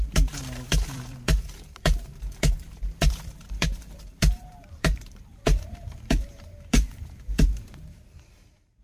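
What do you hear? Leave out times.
A metal spike chipping at packed ice in a boat's fish hold, breaking it up to free the catch.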